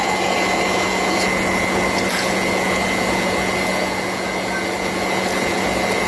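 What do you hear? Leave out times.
Steady machine hum at an unchanging pitch, with a few faint clicks as the cracked, frozen cover glass of a Samsung Galaxy S7 edge is pried away from its screen.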